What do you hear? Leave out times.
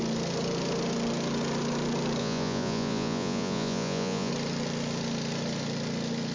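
Engine of a tracked remote-controlled brush mower running steadily and loudly while it cuts through tall grass and brush.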